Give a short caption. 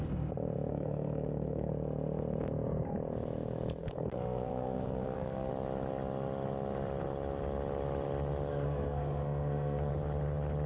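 Vespa scooter engine running steadily on the road.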